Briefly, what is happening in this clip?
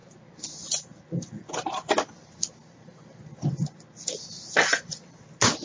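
Trading cards and plastic card sleeves being handled: scattered light rustles and clicks.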